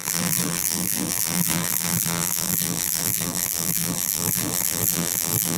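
Model beam engine with a rotary valve, running on compressed air: an even rhythm of exhaust chuffs, about three to four a second.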